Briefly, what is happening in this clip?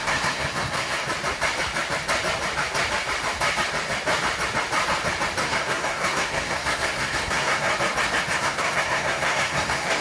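Train running at speed: a steady, fast run of beats over a continuous hiss.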